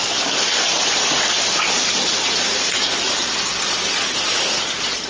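Steady hiss of noise, like static or rain, that fades slowly, with a single faint click about three seconds in.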